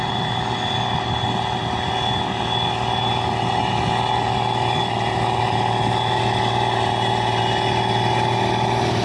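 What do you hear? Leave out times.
Belarus MTZ 3022 tractor's diesel engine running steadily under load while pulling a tillage unit.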